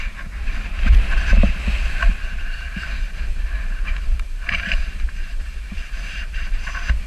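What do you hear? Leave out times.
Snowboard sliding and carving through loose powder snow, a steady rushing and scraping hiss, with wind buffeting the action camera's microphone as a low rumble.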